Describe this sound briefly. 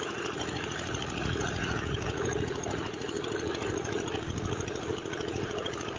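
Boat engine idling faintly and steadily, a low even pulsing.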